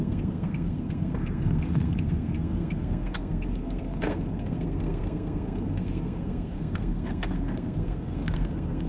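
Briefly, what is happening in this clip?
Road noise of a moving car heard from inside the cabin.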